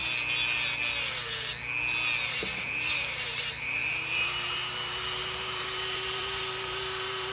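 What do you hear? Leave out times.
Dremel variable-speed rotary tool with a thin cutoff wheel grinding down a white plastic part. The motor's whine sags in pitch each time the wheel bites into the plastic and climbs back when it is eased off, many times over, with a rasping grind on top.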